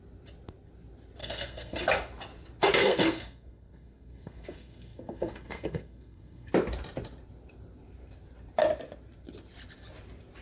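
Kitchen utensil clatter: a metal spoon and steel bowl clinking and scraping, and a steel blender jar knocked down on the counter, as spiced grated coconut goes into the blender. It comes as several separate clinks and knocks, the sharpest one about two-thirds of the way through.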